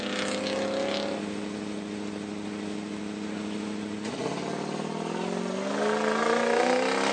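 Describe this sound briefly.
Land Rover-bodied comp safari 4x4's engine idling steadily.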